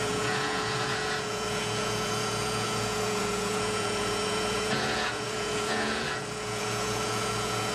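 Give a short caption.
Tormach PCNC 1100 CNC mill's spindle running steadily with a half-inch end mill cutting an aluminum pocket under flood coolant. The steady whine carries a hiss of cutting and coolant that swells several times as the tool bites harder into the metal.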